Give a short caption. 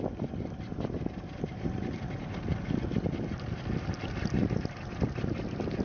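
Wind buffeting the microphone: a low, uneven rumble that swells and fades.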